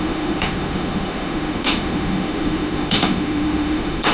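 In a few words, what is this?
leather pieces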